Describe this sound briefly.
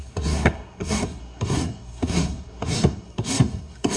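Hoof rasp filing a horse's hoof in quick, repeated strokes.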